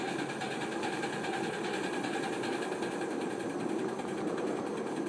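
Coal-fired 1½-inch-scale live steam locomotive working up a grade under throttle: a rapid, steady beat of exhaust chuffs from the stack.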